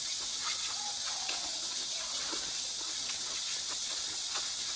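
Stir-fried Jiangxi rice noodles being slurped in through the lips, with wet sucking and smacking sounds and small clicks, over a steady high hiss.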